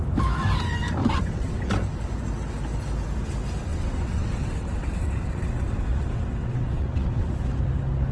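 Steady low rumble of a car or road traffic, with a brief clatter of higher-pitched sounds about half a second in and a single knock about one and a half seconds in.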